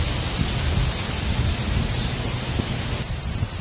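Wind blowing through the leafy canopy of a duhat (Java plum) tree, a steady rustling hiss over an uneven low rumble of wind on the microphone. The hiss eases about three seconds in.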